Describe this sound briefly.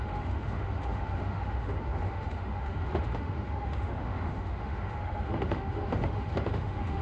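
E235-1000 series electric train running steadily at speed, heard from inside its front car. A constant low rumble carries a steady high tone, with scattered clicks of the wheels over rail joints.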